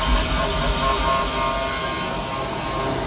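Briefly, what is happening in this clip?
High-speed spindle of a RAIS VMC350 five-axis machining center running with a steady whine while a small engraving tool cuts a spiral pattern into a metal glass mould, under a continuous hiss.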